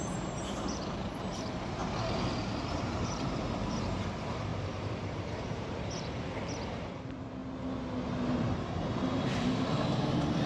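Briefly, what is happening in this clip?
City street traffic noise.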